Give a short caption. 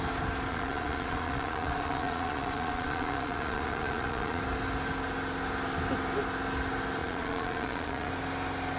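Portable petrol generator engine running steadily at a constant speed, with a steady hum.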